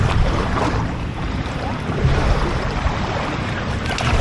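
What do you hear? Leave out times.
Small lake waves lapping against a paddleboard's hull.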